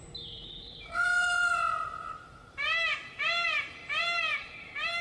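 Indian peacock calling: one drawn-out call, then a series of four short, arched calls at an even pace.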